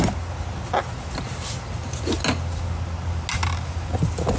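A few short, light clicks and taps as a small spirit level is set down and handled on a metal gearbox housing, the sharpest about three and a half seconds in, over a low steady hum.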